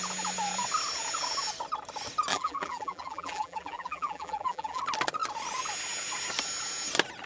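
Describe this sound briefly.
Heat gun blowing hot air onto a sheet of PVC foam board to soften it for bending: a steady rushing hiss with a thin high fan whine.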